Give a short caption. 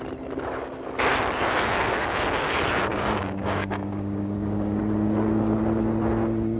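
Honda CBR600RR inline-four engine under way at steady cruising revs.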